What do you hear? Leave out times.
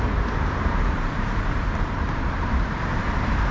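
Street traffic noise.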